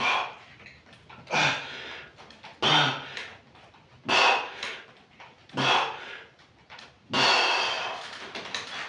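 A man breathing out forcefully in time with the repetitions of a one-arm lying dumbbell triceps extension. Five short, sharp breaths come about a second and a half apart, then a longer breath out about seven seconds in.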